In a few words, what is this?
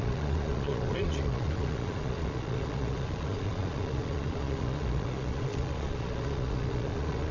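car interior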